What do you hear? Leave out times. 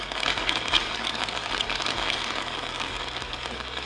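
Welding arc on magnetized steel pipe crackling and sputtering, noisy and erratic: magnetic arc blow, so the welder cannot strike a consistent arc.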